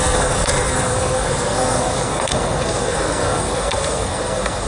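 A flying insect buzzing with a faint, steady drone, with a few sharp clicks scattered through it.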